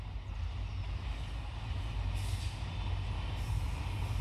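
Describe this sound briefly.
Crows cawing over a quiet background.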